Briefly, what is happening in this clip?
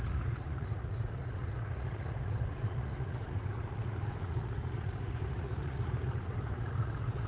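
Class 37 diesel locomotives, with English Electric V12 engines, working a hopper train and getting steadily louder as they approach. Crickets chirp in a fast, even pulse throughout.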